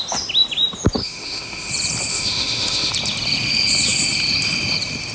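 Night-time insects calling: a steady high-pitched trill with pulsing buzzes above it, setting in after a single sharp click about a second in. Before the click there are a few short falling chirps.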